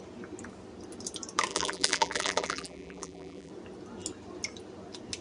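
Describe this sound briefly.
Mostly very quiet: thick Alfredo sauce sliding out of a tipped glass jar into a pot of pasta shells.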